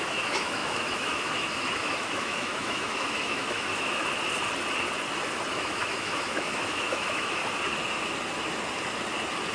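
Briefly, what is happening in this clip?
Steady rush of stream water over rocks.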